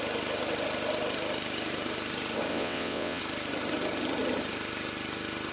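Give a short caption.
Pressure washer running with its wand spraying water onto a car, a dense rushing spray over a steady small-engine drone.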